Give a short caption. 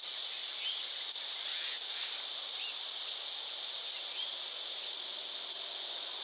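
A steady high insect chorus.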